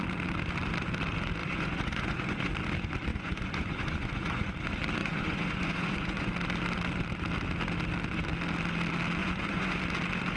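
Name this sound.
kart engine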